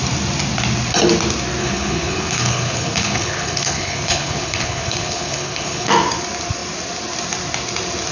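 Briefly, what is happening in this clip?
Crumbled fish roe stir-fry frying softly in oil in a nonstick kadai while a steel spoon stirs it. A few sharp clicks and scrapes of the spoon against the pan stand out.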